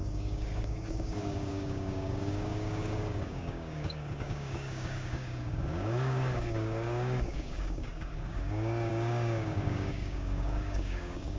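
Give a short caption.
Snowmobile engine running under way, its pitch rising and falling several times as the throttle is opened and eased off.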